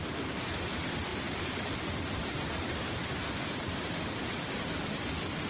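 Steady rushing of a waterfall: falling water pouring over rock, an even, unbroken noise.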